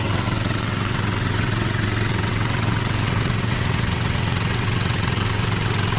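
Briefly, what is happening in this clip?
Small engine on a floating gold suction dredge running steadily at working speed, driving the pump.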